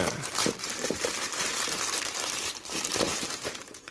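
Thin clear plastic bag crinkling and rustling in irregular crackles as it is pulled open by hand and a plastic figure part is taken out.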